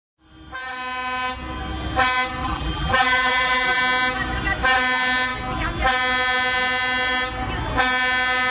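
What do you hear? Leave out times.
A loud air horn sounds a run of blasts on one steady pitch, with short breaks between them.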